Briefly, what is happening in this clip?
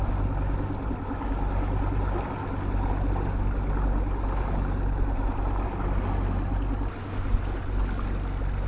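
Boat engine running steadily at trolling speed, a low hum under wind on the microphone and water rushing past the hull.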